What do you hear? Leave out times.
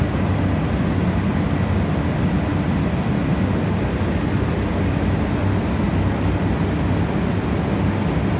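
Station service air compressors running steadily: an even, unbroken machine noise, deep in pitch, with no change in pace.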